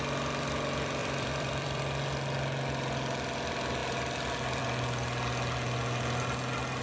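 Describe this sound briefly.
Red International Harvester farm stock tractor's engine running flat out under heavy load as it pulls a weight-transfer sled: a loud, steady drone over a fast low exhaust beat.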